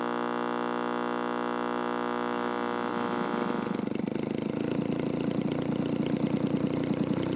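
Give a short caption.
Aircraft engine and propeller noise around a takeoff.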